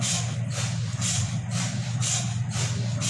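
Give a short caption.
MRI magnet's cryocooler cold head cycling.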